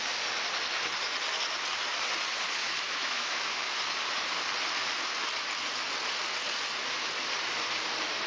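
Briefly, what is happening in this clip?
Märklin HO model trains running on metal track, among them a Krokodil pulling a string of goods wagons: a steady rushing clatter of wheels and motors.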